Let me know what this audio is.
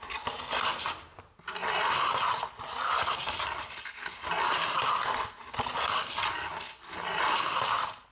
Sound effects > Objects / House appliances
250726 - Vacuum cleaner - Philips PowerPro 7000 series - head on floor (silent vaccuming) (head brush up) 2
Subject : A sound from my pack of my brand spanking new Philips PowerPro 7000 series vacuum cleaner. Date YMD : 2025 July 26 Location : Albi 81000 Tarn Occitanie France. Sennheiser MKE600 with P48, no filter. Weather : Processing : Trimmed and normalised in Audacity.
Vacum, Shotgun-mic, cleaner, MKE-600, 7000, MKE600, vacuum, Single-mic-mono, aspirateur, FR-AV2, Powerpro-7000-series, Tascam, Sennheiser, Shotgun-microphone, Hypercardioid, Powerpro, vacuum-cleaner